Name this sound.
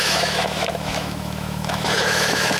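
plastic packaging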